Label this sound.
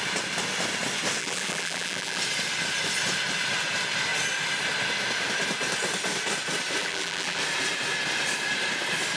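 freight train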